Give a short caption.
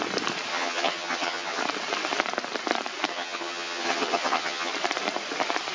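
Steady rain falling on forest leaves and branches, with many separate drops ticking close by.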